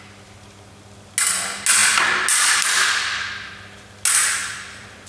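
Sabre blades clashing, metal on metal, in quick groups of sharp strikes, about seven or eight in all, each ringing out with a long echo in the big hall.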